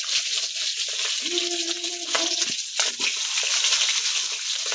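Potatoes sizzling as they fry in hot oil in a pan, a steady hiss, with a few light clicks about halfway through.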